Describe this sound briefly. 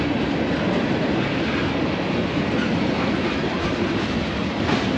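Freight train cars rolling past at close range: a steady, loud rumble of steel wheels on the rails.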